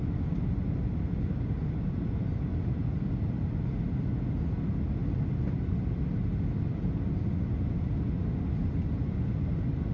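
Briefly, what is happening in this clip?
Jet airliner cabin noise at a window seat: a steady, deep rumble of engines and airflow, with a faint steady whine over it.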